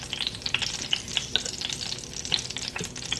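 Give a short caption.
A metal fork stirring and scraping through a ceramic dish of flour to dredge battered milkweed pods, with many faint, irregular ticks and clicks against the dish.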